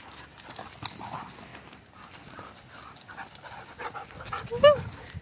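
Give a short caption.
Dogs panting as they play.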